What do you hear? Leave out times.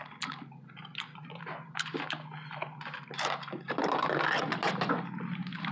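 Close-miked chewing of a breakfast burrito.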